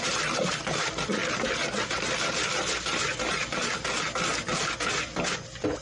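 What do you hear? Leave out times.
Electric stick blender running in a plastic bucket, churning soap batter of used cooking oil and dissolved caustic soda to thicken it. It runs steadily.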